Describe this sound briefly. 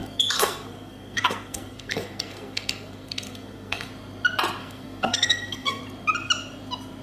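Capuchin monkey giving short, high, squeaky chirps, singly and in quick little runs, each falling slightly in pitch, over a steady low hum.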